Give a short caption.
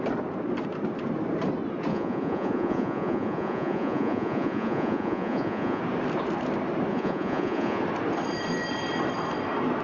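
Steady rumble and rattle of a small passenger car's wheels running on miniature railway track, heard from on board, with scattered clicks.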